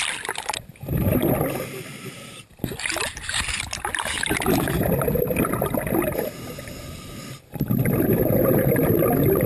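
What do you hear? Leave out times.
Muffled water noise picked up by a camera held underwater.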